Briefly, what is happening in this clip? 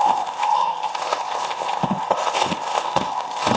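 Metal detector giving a target signal.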